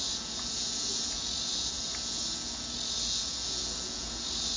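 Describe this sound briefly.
Insects chorusing outdoors.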